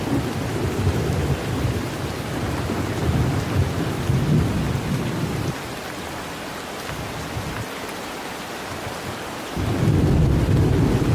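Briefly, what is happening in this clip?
Steady heavy rain with deep rolling thunder rumbling underneath.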